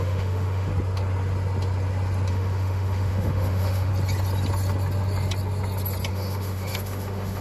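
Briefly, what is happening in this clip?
Heavy earthmoving machinery with a diesel engine running steadily as a loud low drone.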